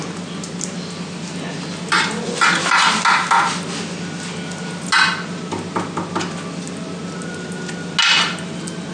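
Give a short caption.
Clinks and clatters of a metal spoon against dishes.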